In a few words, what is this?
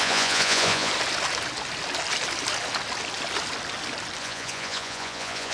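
river water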